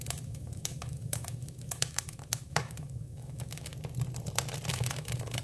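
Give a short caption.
Hinoki cypress wood burning, crackling and popping irregularly over a steady low hum.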